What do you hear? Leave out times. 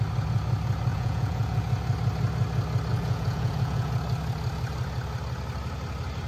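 Ram 2500's 6.7-litre Cummins inline-six turbodiesel idling steadily, with an even pulsing beat.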